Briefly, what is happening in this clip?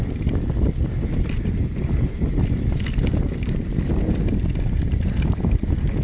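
Wind rushing over the microphone of a downhill mountain bike riding fast over rough ground, with the bike rattling and scattered sharp clicks and knocks from the trail.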